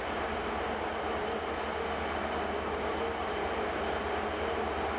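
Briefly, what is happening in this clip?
Class 67 diesel locomotive's two-stroke V12 engine running at a steady idle, a constant low hum.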